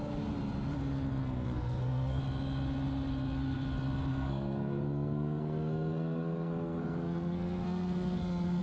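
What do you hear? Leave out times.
Pit bike's single-cylinder four-stroke engine heard close up from the bike at racing speed, its revs climbing in steps through gear changes and dropping several times for corners, over a steady rush of wind.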